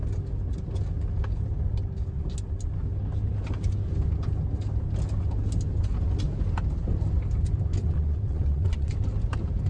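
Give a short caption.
Pickup truck driving slowly on a rough gravel road, heard from inside the cab: a steady low rumble of engine and tyres with frequent sharp ticks and clicks of gravel.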